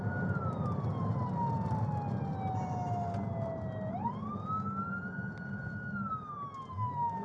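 Police car siren on a slow wail, heard from inside the pursuing patrol car over engine and road noise. The tone climbs, holds, then slides slowly down over about four seconds, and climbs again about four seconds in.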